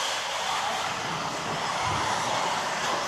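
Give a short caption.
Several 1:10 scale electric off-road RC buggies racing on an indoor carpet track: a steady blend of motor and tyre noise, echoing in the hall.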